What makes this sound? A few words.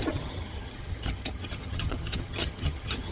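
tool handling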